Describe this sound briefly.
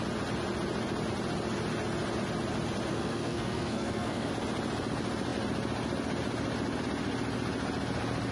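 Grinding mill and its drive engine running at full speed.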